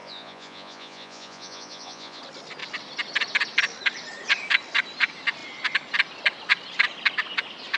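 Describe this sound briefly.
Great crested grebes calling.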